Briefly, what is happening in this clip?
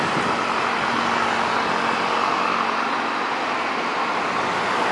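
Boeing 737-800's CFM56-7B turbofan engines at taxi power.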